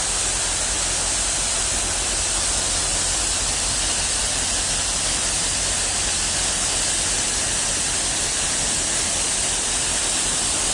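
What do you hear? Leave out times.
Chegem waterfalls and the fast river at their foot: the steady, even rush of falling and churning water.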